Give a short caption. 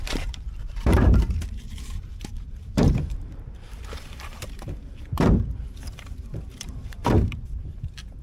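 A series of sharp, heavy thunks.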